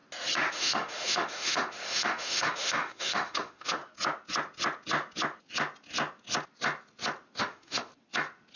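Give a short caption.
Chef's knife cutting peeled raw potato into thin matchsticks on a wooden cutting board.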